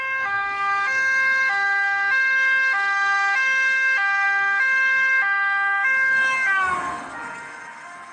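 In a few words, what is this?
police siren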